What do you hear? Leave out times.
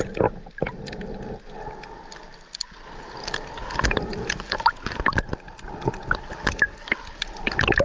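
Water gurgling and sloshing around a snorkeller.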